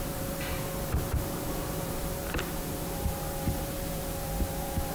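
Steady low electrical hum of the room and microphone, with two faint dull knocks a little after a second in and a sharper click about two and a half seconds in.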